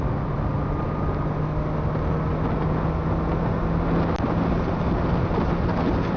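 Honda CBR650R's inline-four engine running steadily on the road, its note rising slightly, with wind noise on the microphone.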